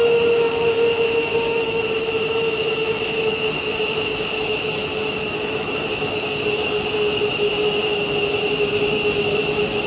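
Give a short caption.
Parked F-15 Eagle fighter jets' turbines running on the ramp during a cold start. The loud, steady whine has a strong hum that sags slightly in pitch.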